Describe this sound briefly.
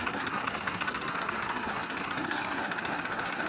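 An engine running steadily at idle, with a fast, even pulsing that does not change.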